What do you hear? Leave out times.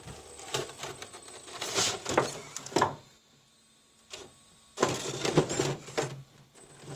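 Traxxas TRX-4 RC crawler, running on a 3S battery, driving slowly over rock and wooden boards: its electric motor and geartrain whine while its tyres and chassis knock and clatter on the wood.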